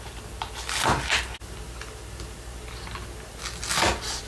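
Kitchen knife chopping scallions on a wooden cutting board: sharp chops, two close together about a second in and another near the end.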